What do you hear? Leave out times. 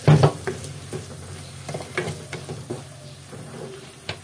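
Diced pork and onions sizzling in a pan while a spatula stirs them, with scattered sharp knocks and scrapes of the spatula against the pan.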